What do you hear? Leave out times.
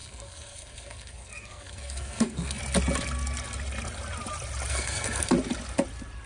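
Water splashing and trickling as raw bull-leg meat is washed by hand in a basin, with a few sharp knocks.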